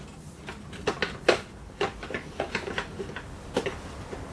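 Irregular light clicks and knocks of a hand-made welded metal battery box being pushed and test-fitted into a motorcycle frame, with one louder knock at the start.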